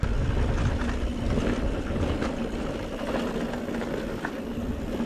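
Mountain bike rolling along a dirt trail: a steady low rumble of tyres and riding noise, with a faint steady hum above it.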